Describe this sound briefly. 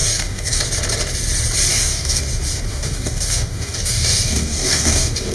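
Paper rustling and scraping in irregular bursts as hands slide an embossed paper wrap around a rolled paper rocket transition, over a steady low hum, with one light tick late on.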